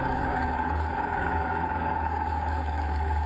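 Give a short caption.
Motorcycle engine running at a steady cruising speed, heard from on the moving bike as a constant drone with road and wind rush. The sound shifts abruptly a few times where separate riding clips are cut together.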